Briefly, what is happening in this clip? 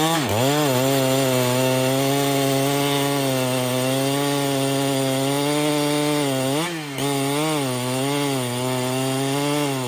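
Husqvarna 395XP two-stroke chainsaw cutting through a large hardwood log.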